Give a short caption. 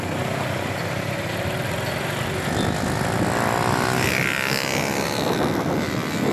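Steady engine and road noise of moving traffic, heard from a vehicle on the move.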